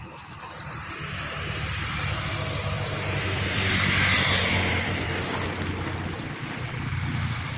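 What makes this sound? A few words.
engine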